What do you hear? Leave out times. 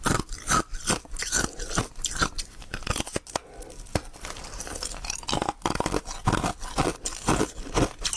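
Thin flakes of pure ice being bitten and chewed close to a clip-on microphone, a dense run of crisp crunches.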